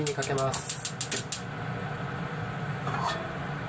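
Gas hob burner being lit: its igniter clicks rapidly for about a second and a half until the flame catches. A short scrape or knock comes near the end.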